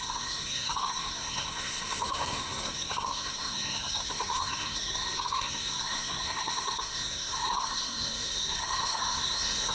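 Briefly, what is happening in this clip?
Forest insect chorus: a steady high-pitched buzzing of insects.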